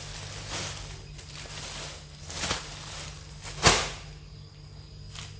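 Foil balloons and their plastic wrapping being handled: a few short rustles and crinkles, the loudest about three and a half seconds in, over a steady low hum.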